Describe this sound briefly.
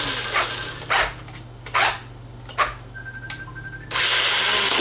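Toy R/C blaster mech's electric firing mechanism whirring in long bursts as it shoots foam rounds.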